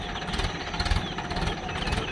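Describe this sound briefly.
Swaraj farm tractor's diesel engine running with a steady, rapid knocking rattle.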